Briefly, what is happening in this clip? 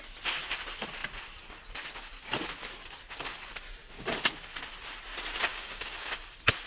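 Dry twigs and branches snapping in irregular sharp cracks, with rustling of dry leaves and brush as undergrowth is pulled and pushed through.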